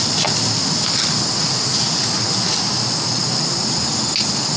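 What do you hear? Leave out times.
Insects trilling in a steady high-pitched drone, with a few short faint clicks.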